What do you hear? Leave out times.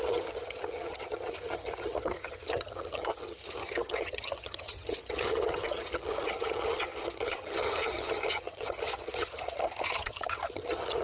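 Close-miked eating of Indomie goreng stir-fried instant noodles: wet chewing and slurping, a constant stream of small smacks and clicks.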